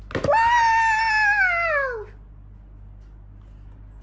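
A couple of sharp taps of a plastic toy hammer on a plaster dig-kit egg, then a child's long, high-pitched cry that holds and then slides down in pitch.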